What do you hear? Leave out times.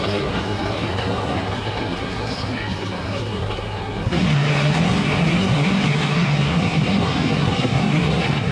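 Small narrow-gauge mountain train running, heard from its open carriage: a steady rumble of wheels on rail.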